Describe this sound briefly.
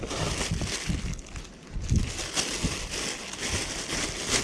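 Handling of a fabric sling bag.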